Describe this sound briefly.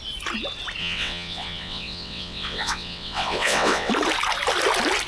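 Water splashing in the shallows in three longer bouts with smaller splashes between, with birds chirping faintly.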